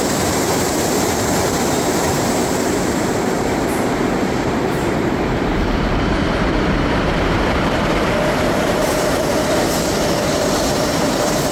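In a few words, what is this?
subway train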